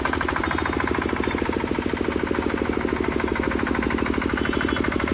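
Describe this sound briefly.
10 kVA single-cylinder diesel generator set with a radiator, running at a steady speed with a rapid, even beat of firing strokes.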